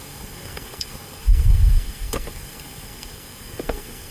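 Scattered sharp clicks and taps of a screwdriver and a small metal bracket against a plastic car door trim panel, about four in all, with a dull low thump about one and a half seconds in that is the loudest sound.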